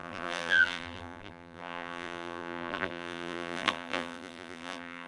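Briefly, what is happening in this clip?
Skateboard wheels rolling on concrete, broken by sharp wooden clacks of the board being popped and landed.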